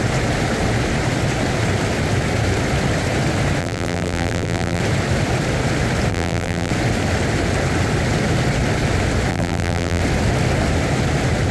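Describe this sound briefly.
Steady rushing of shallow stream water running over rocks and a low weir.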